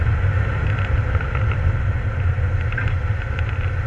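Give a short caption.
A Jeep's engine running as it drives slowly over a snowy trail, heard from a camera mounted on the vehicle: a steady low rumble with a few sharp clicks scattered through it.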